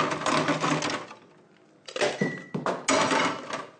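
Ice cubes clattering into a metal cocktail shaker tin as it is filled with ice. After a short pause come a few sharp knocks and clinks of ice and metal, one with a brief ring.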